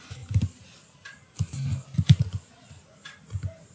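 Computer keyboard being typed on: a run of irregular keystroke clicks with dull thuds as a command is entered.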